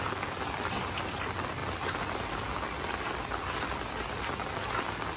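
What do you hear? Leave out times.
Heavy rain falling steadily on wet paving.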